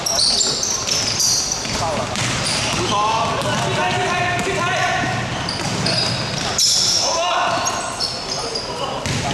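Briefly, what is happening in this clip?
A basketball bouncing on a wooden sports-hall floor during a game, mixed with players calling out to each other, all echoing in a large hall.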